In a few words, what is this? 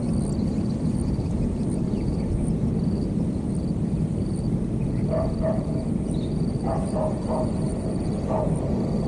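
monkey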